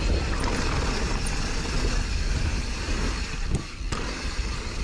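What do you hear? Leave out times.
A downhill mountain bike descending a dirt trail: a steady rush of wind on the microphone with tyre and bike rattle underneath, dipping briefly a few times.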